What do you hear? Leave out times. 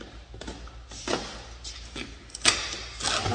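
A cardboard box being handled and opened by hand: scattered knocks and rustles of cardboard and packaging.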